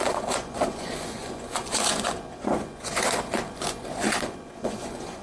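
Plastic cling wrap crinkling as it is pressed and smoothed around the rim of a glass bowl, in several short crackles.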